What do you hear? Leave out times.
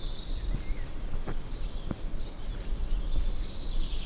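A songbird singing fast trilled phrases that fall in pitch.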